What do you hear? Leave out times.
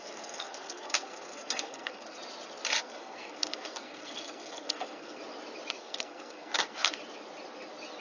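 Scattered light metal clinks and taps of painted steel bars being handled and set down on a concrete floor, a few sharper knocks among them.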